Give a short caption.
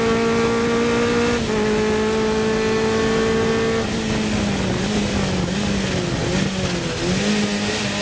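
Sports 2000 race car engine heard on board at high revs, its pitch stepping down at each upshift.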